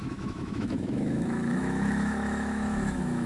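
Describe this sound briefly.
Can-Am Renegade X mr 1000R's V-twin engine running under load and revving up and down as the ATV works through a flooded, muddy trail.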